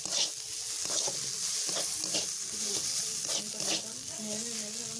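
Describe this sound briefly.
Metal spatula stirring and scraping flaked lote fish around a metal kadai, with short scrapes and taps on the pan over a steady sizzle of frying. The mix is being stir-fried dry and crumbly.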